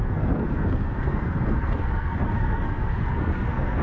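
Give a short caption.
Wind rushing over the microphone of a camera on a bicycle riding at speed on a cycling track, loud and steady, with a thin high whine that fades in and out.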